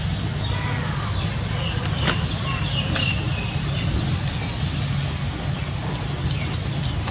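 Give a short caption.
Outdoor ambience: a steady high-pitched drone over a low rumble, with a few faint short chirps and a handful of brief light clicks.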